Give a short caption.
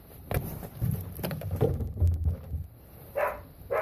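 A cloth sheet rubbing and rustling against the phone's microphone, giving muffled low rumbling handling noise in two long stretches.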